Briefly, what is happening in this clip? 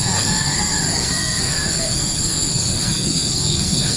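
Crickets and other insects trilling steadily.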